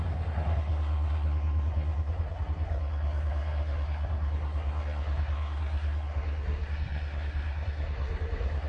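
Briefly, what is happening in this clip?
Canadian Pacific Holiday Train passing close by.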